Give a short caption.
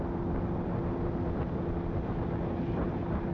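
Outboard motor of an aluminium jon boat running at a steady cruising speed, a constant engine note under the rush of water and wind.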